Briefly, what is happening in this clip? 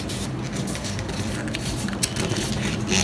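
A sheet of printed paper being folded and creased by hand on a wooden tabletop: scattered rustles, crinkles and light taps, with a few sharper clicks, over a steady low hum.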